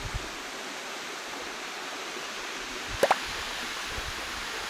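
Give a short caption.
Steady rushing of a thin waterfall, the 30 m female fall of Kasagi Fudo Falls.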